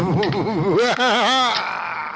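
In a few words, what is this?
voice, masher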